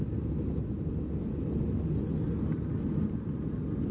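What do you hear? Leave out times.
Cabin noise inside an Airbus A320-214 in flight: a steady low rumble from its CFM56-5B turbofan engines and the airflow over the fuselage, heard from a window seat behind the wing.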